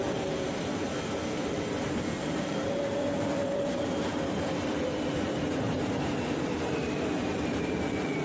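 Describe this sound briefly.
Plywood edge-trimming saw (DD saw) running: its circular saws and roller feed make a loud, steady machine din with a constant hum.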